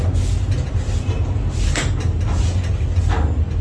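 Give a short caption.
A steady low mechanical rumble, with a few short sharp sounds over it.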